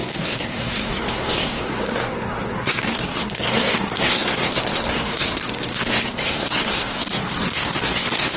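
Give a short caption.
Clear plastic produce bag crinkling and crackling as it is gripped and handled.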